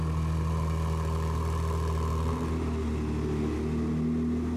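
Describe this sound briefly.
Ferrari 296 GTS's twin-turbo V6 starting up.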